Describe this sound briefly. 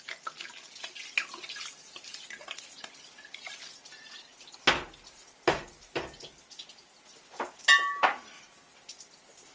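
Scattered drips and small clicks from a stainless steel bowl of cut raw crab.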